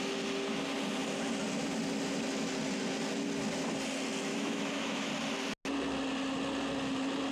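Backhoe loader's diesel engine running steadily under load with a constant hum while the machine digs and swings its bucket of soil. The sound breaks off for an instant about five and a half seconds in, then carries on unchanged.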